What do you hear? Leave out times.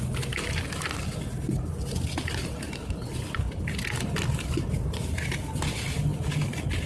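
Dry sand-cement blocks crumbled and crushed in wet hands: gritty crunching with many irregular small crackles.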